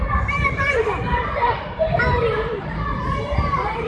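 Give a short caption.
Many children shouting, calling and chattering at once while they play, high voices overlapping throughout with no single speaker standing out.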